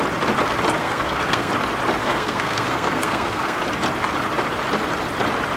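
Steady rain, an even hiss with scattered light drop ticks.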